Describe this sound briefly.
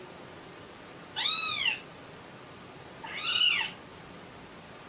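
A kitten meowing over and over.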